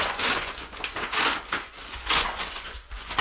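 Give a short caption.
Paper rustling and crumpling in an irregular run of crackles and swishes.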